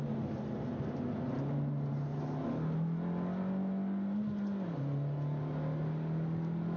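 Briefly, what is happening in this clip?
Fiat Grande Punto Abarth's 1.4 T-Jet turbocharged four-cylinder engine under load on a track lap, heard from inside the cabin.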